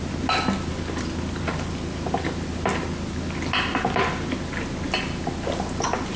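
Metal fork clinking and scraping in a glass baking dish of creamy pasta: a few sharp clicks, with a quick cluster about three and a half seconds in, while she eats quietly with her mouth full.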